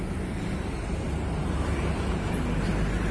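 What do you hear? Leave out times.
Steady road traffic noise: vehicle engines running along with tyre noise, with a steady low drone.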